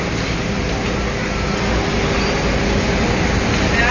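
Street traffic: a steady low rumble of vehicles with a faint, even engine hum.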